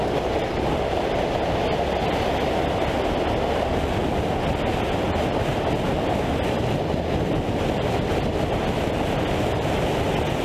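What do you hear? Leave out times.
9 hp kart engine running under load at racing speed, heard onboard as a loud, steady rumble mixed with wind rush on the microphone.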